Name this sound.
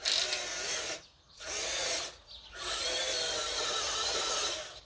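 RC truck motor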